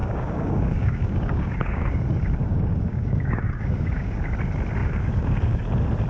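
Mountain bike riding fast along a dirt forest trail: wind buffeting the microphone, with the tyres rolling and the bike rattling over rough ground in quick, uneven clicks.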